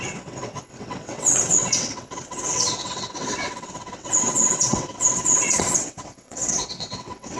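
Small birds chirping in short bursts of quick, high, falling notes, with a faint steady tone underneath and two sharp clicks around the middle.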